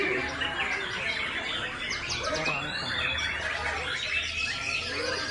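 Many caged songbirds, a white-rumped shama (murai batu) among them, singing over one another: a dense, unbroken mix of whistles, chirps, sweeping notes and fast trills.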